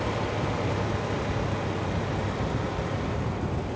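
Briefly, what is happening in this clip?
Husqvarna Svartpilen 401's single-cylinder engine running under a steady rush of wind noise, with the sound slowly easing off.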